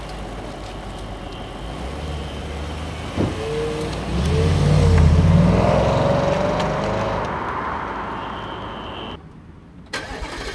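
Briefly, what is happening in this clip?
Audi S5's 4.2-litre V8 idling through its quad exhausts.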